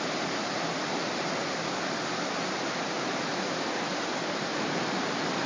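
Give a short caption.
Steady rush of a mountain river's whitewater tumbling over rocks in a gorge, an even unbroken roar of water.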